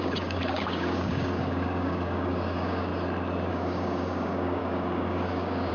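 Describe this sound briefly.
Steady low drone of a motor boat engine running somewhere behind the kayak. Over it.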